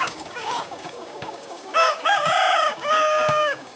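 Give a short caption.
A flock of chickens clucking.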